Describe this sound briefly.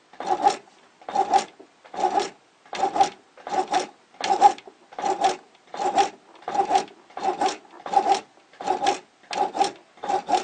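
Singer Inspiration 4210 sewing machine, retrofitted with a heavy-duty DC motor, stitching one needle stroke at a time.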